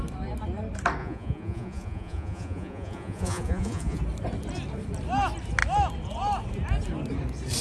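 Outdoor ambience of a soccer game: scattered distant voices of players and spectators over a low rumble of wind and handling on the microphone. About halfway through, someone gives three short rising-and-falling shouts.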